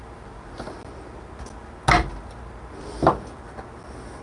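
Two sharp metal knocks, the first the louder, a little over a second apart, as stainless espresso puck-prep tools are handled: the dosing funnel is lifted off the portafilter and set down, and the next tool is picked up. Before them comes faint scratching of a WDT needle tool stirring the grounds.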